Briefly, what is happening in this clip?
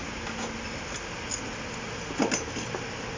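Metal tubes of a butterfly chair frame being handled and fitted together.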